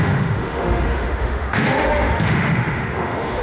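A volleyball being struck by players' hands and forearms during a rally, four sharp hits with long echo from the gym hall.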